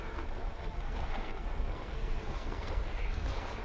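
Steady wind noise on the microphone, with sea waves washing against the rocks.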